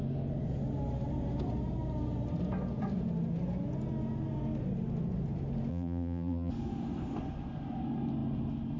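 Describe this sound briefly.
Steady low hum of a pollock trawler's engine and deck hydraulics while the trawl net is hauled back aboard.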